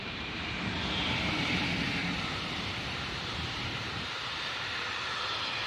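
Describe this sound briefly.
A train passing.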